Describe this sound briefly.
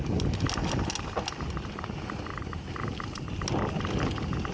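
Mountain bike riding fast down a dirt trail: wind rushing over the microphone, with tyres on dirt and the bike's frequent rattles and clicks.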